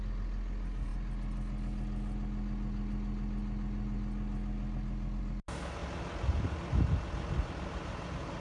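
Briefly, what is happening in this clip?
New Holland tractor's diesel engine running steadily, heard from inside the cab.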